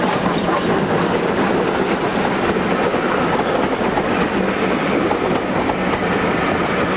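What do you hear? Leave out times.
Train running along the rails: a steady rumble and clatter of wheels, with a faint high wheel squeal that comes and goes.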